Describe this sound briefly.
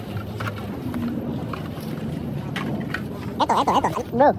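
Scattered crinkles and clicks of litter being picked up and stuffed into a plastic garbage bag, over a steady outdoor rumble.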